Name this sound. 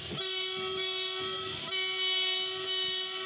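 train horn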